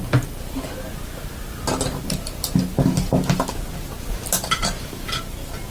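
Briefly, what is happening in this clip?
Bowls and a table knife knocking and scraping on a table as icing is spread on biscuits.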